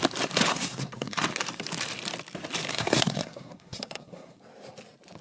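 A paper bag and candy wrappers crinkling and rustling close to the microphone as hands rummage through a bag of candy. It is loudest for the first three seconds or so, then goes on more softly.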